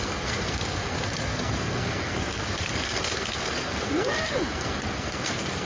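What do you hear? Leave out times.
A person eats a hot, juice-filled grilled button mushroom.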